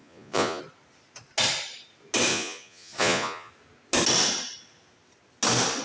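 Six sharp knocks about a second apart, each dying away over about half a second.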